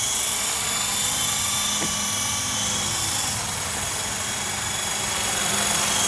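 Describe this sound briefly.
Esky Honeybee CP2 electric RC helicopter in flight.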